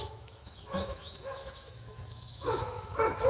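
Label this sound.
dog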